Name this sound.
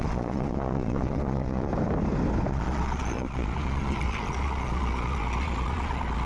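tractor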